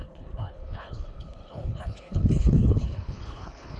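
Twin electric ducted fans of a large RC model jet flying by, a whine that falls in pitch as it moves away, with a loud gust of wind on the microphone a little past halfway.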